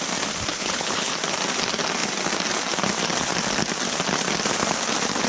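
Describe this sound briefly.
Heavy rain falling steadily, pattering on a nylon tarp and tent fly.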